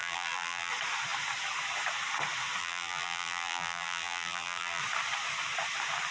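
Water at a rolling boil in a wide pan with thin wheat noodles (somyeon) cooking in it: a steady bubbling hiss with scattered small pops.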